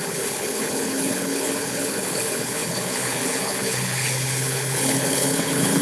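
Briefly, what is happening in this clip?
A small gyroscope rotor spinning with a steady whirring hum.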